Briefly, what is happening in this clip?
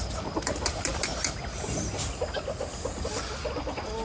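Farmyard poultry calling.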